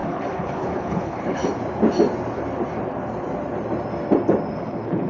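Tatra T3 tram running, heard from inside the passenger cabin: a steady rolling rumble of wheels on the rails, broken by two pairs of knocks about two and four seconds in, typical of wheels crossing rail joints. A faint thin high whine sounds for a second or so near the end.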